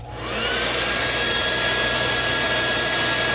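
Hand-held hair dryer switched on about a third of half a second in. Its motor whine rises in pitch as it spins up, then it runs steady on its blowing noise.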